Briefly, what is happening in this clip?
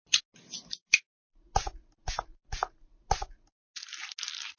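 About half a dozen sharp clicks and taps.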